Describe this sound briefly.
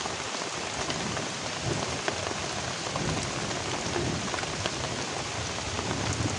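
Heavy rain falling steadily on a river and the leaves around it, a dense even hiss.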